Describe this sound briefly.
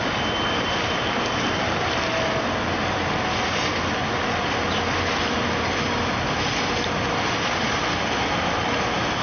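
Wind on the microphone and choppy harbour water sloshing, over a steady low engine drone from close-by shipping, with a few brief gusts swelling up.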